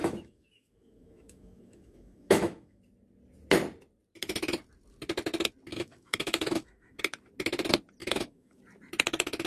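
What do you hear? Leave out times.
Wood-carving chisel being struck into a block of wood with a mallet: groups of quick, sharp knocks, several in a row, broken by short pauses and some single strikes.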